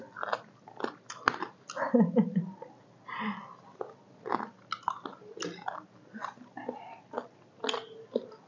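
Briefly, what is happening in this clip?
People chewing and eating chicken soup with lettuce, close-miked: many short mouth clicks and smacks scattered throughout.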